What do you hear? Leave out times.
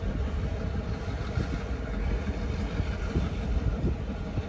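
Diesel locomotive engine running steadily as the passenger train approaches, a constant deep rumble.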